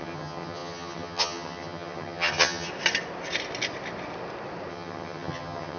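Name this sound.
aluminium sheet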